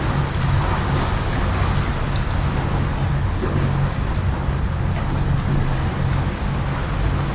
Giorgioupolis, Crete, inside the church
inside the church in the sea
Greece, 3 May 2019